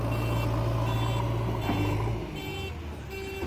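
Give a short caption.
A JCB 3DX Xtra backhoe loader's diesel engine running loud under load as the machine works and drives on loose soil.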